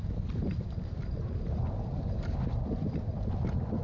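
Wind buffeting the camera's microphone, a gusty low rumble, with faint scattered ticks over it.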